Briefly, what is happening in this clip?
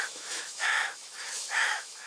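Wind noise and rustling of down clothing.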